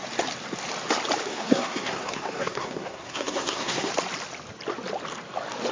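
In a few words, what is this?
water splashing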